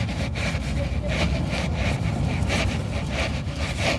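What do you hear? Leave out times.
Irregular rubbing and scraping as a gloved hand turns the plastic cartridge oil filter housing cap back onto its threads to hand-tighten it.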